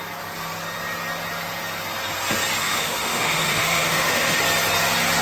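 Vacuum cleaner running on a carpet: a steady motor hum under the rush of suction air, getting louder about two seconds in, with a faint click at that moment.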